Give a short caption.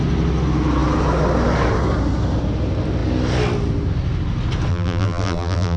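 Road traffic: large trucks passing close by, their engines rumbling steadily.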